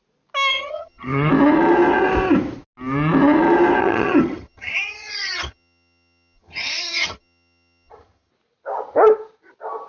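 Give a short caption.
A run of separate animal calls.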